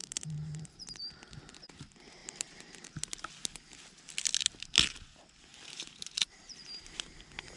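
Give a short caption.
Wood campfire crackling: irregular sharp pops and snaps.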